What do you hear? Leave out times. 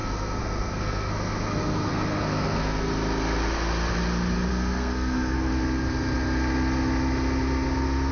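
BMW R1150 GS boxer twin engine running under way.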